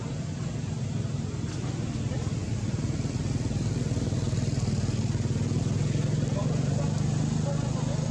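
A motor engine running steadily as a low hum, growing a little louder toward the middle and easing off near the end.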